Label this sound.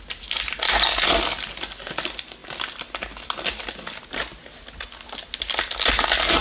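card pack wrapper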